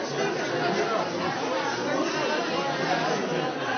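Several people talking at once: overlapping conversational chatter, steady throughout.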